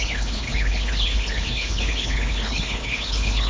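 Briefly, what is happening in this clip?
Several songbirds singing at once: many short, high chirps and trills overlapping throughout, over a low steady rumble of breeze.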